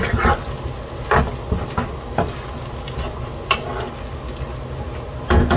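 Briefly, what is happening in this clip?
Sweet and sour pork simmering in its sauce in a frying pan with a low, steady sizzle.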